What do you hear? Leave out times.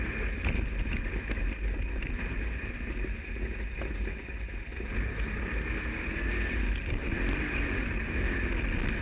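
Wingless sprint car's V8 engine running at speed on a dirt oval, heard from a camera mounted on the car. It is loud and continuous, and its pitch rises and falls over and over as the car works around the track.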